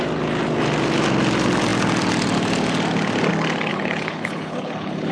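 Radial engine of a vintage propeller trainer aircraft running at power as the plane flies past, its note falling slightly in pitch over the middle of the pass.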